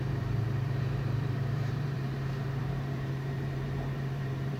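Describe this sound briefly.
A steady low hum over faint background hiss.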